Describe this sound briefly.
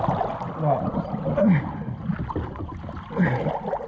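Swift river current splashing and gurgling around a person in the water pushing a loaded kayak under a fallen log, where the kayak is stuck.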